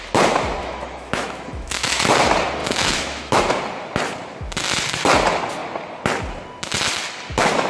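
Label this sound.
fireworks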